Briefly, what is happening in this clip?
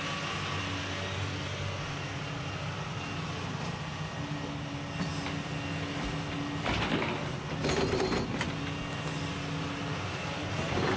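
Doosan DX235LCR short-tail-swing excavator's diesel engine running steadily under load as the machine swings and works its boom and arm, with fainter higher steady tones above the engine.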